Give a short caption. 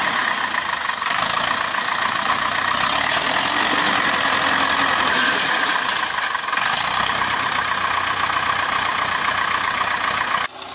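Ursus C-360 tractor's four-cylinder diesel engine running steadily while pulling a trailer loaded with firewood.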